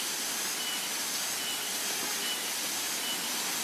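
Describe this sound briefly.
Steady rushing of a waterfall.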